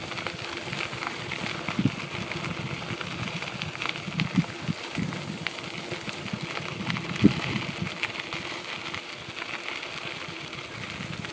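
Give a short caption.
Bicycle rolling along a gravel trail.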